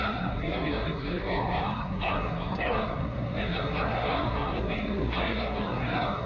中正區黎明里, Taipei City - Occupying major roads
Protest actions are expected to be paralyzed major traffic roads, Opposition to nuclear power, Protest
Taipei City, Taiwan